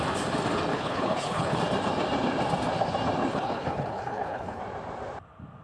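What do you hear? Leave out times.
Passenger train hauled by a Škoda 'Laminátka' electric locomotive passing close by at speed, with rumble and wheel clatter.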